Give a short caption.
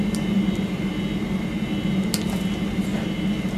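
Steady low room hum, with a few faint clicks from handling the catheter's stopcock and tubing.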